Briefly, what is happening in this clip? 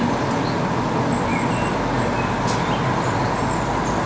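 A great spotted woodpecker pecking at bark: a few isolated sharp taps.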